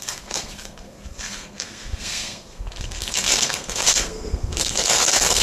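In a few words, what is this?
paper wrapper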